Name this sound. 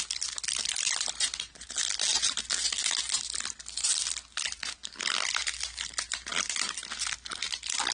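plastic wrap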